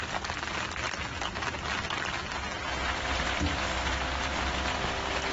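Light rain falling: a faint patter of many small drops. About three seconds in, a faint steady low hum comes in.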